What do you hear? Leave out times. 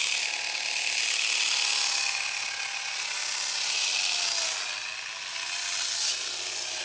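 Small cordless chainsaw running continuously as it cuts into a thick bonsai branch, its motor pitch wavering and dipping as the chain bites into the wood.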